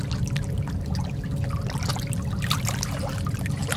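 Water trickling, with many small irregular drips and splashes over a steady low rumble.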